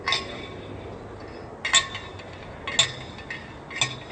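Light metallic clinks, four of them about a second apart, each with a short bright ring, over a steady low background hum.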